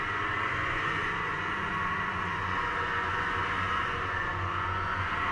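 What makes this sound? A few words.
snowmobile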